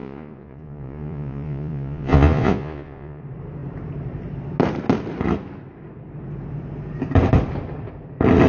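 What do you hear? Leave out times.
Fireworks display.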